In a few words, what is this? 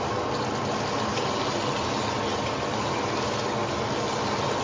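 water sprayer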